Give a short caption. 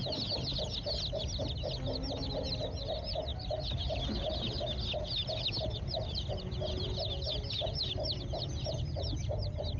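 A brood of newly hatched chicks peeping continuously in a dense, high chorus, over a lower, rapid and regular clucking.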